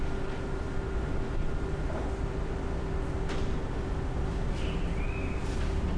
Biblioteca da Universidade Federal do Recôncavo da Bahia- 44380-000 - Biblioteca da UFRB em um sábado
Captação feita com base da disciplina de Som da Docente Marina Mapurunga, professora da Universidade Federal do Recôncavo da Bahia, Campus Centro de Artes Humanidades e Letras. Curso Cinema & Audiovisual. CAPTAÇÃO FOI FEITA COM UM PCM DR 50, na Biblioteca UNIVERSITÁRIA EM CRUZ DAS ALMAS-BAHIA
Bahia, Brazil, 8 March 2014, 11:17